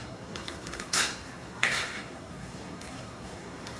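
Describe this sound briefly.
Kitchen knife slicing through raw chicken breast onto a plastic cutting board.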